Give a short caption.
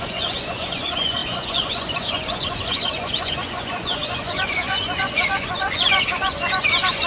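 A dense chorus of many birds singing at once: overlapping quick chirps and sliding whistles that go on without a break.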